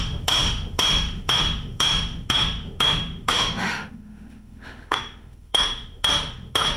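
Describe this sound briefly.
Hammer blows on metal, driving out a stuck seal from a Land Rover Defender 90 rear hub.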